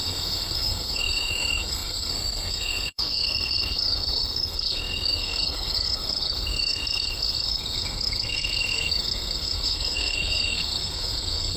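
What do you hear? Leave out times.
Crickets chirping in a steady, fast-pulsing chorus.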